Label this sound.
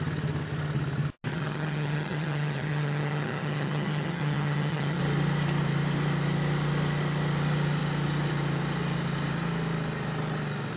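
ATV engine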